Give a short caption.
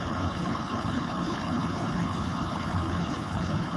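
New Holland Fiat 640 tractor's diesel engine running steadily under load, driving a wheat thresher through its PTO. Engine and threshing drum blend into one loud, even mechanical noise with a steady whine.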